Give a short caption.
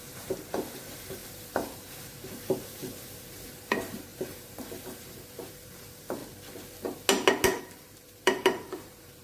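Spatula stirring and scraping scrambled egg around a nonstick kadai, mixing in sprinkled pepper powder: irregular scrapes and light taps against the pan.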